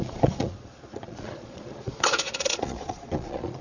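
Plastic instrument cluster knocking and rattling against the dashboard as it is pulled out by hand: a few short knocks, then a quick flurry of clicks and rattles about two seconds in.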